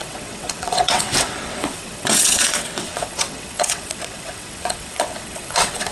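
Small plastic parts and a screwdriver clicking and tapping while a fan is screwed onto a plastic model V8 engine kit: scattered sharp clicks, the loudest a quick cluster about two and a half seconds in and another single click near the end.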